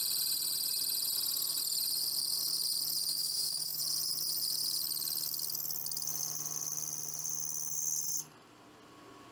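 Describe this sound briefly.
Milling machine end mill cutting a metal workpiece: a steady high-pitched whine over a low motor hum.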